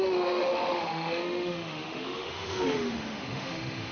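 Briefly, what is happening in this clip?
Street traffic: a motor vehicle's engine drones steadily.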